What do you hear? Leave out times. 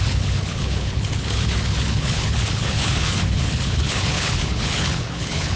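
Storm noise heard from inside a moving truck's cabin: a steady low rumble of road and wind noise.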